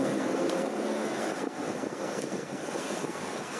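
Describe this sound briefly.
A train running along a snowed-over line with its plough blades pushing through the snow, a steady rumble and rushing noise.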